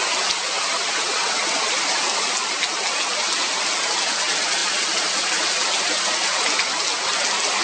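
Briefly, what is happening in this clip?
Steady rain falling on water and leaves, a dense even hiss of drops.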